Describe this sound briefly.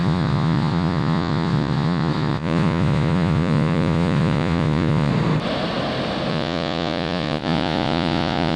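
Large car ferry's engines and funnel exhaust running with a steady low hum, mixed with wind and water noise on the open deck.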